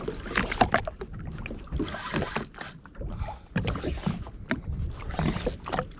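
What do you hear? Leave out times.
Small waves slapping and splashing against the hull of a drifting jet ski, with irregular knocks and wind rumbling on the microphone.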